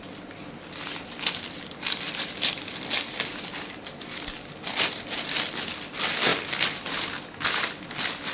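Thin black plastic courier bag crinkling and rustling as it is cut open with scissors and pulled apart by hand, in repeated short bursts beginning about half a second in.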